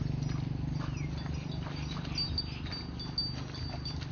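A cow cropping grass, giving a few short tearing crunches about two and a half seconds in, over a steady low idle of a motorcycle engine.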